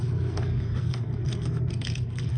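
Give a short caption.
Hands pressing and rubbing a plastic bubble mailer face down onto a painted paper page, giving soft irregular crinkling and scraping over a steady low hum.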